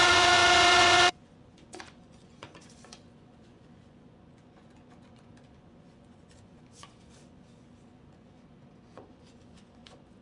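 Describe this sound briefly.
Router in a router table spinning up with a rising whine and settling to a steady high speed.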